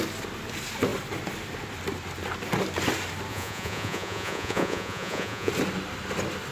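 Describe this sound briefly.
Cardboard toy box being handled and opened: irregular knocks, taps and scrapes of the flaps and cardboard insert sliding out.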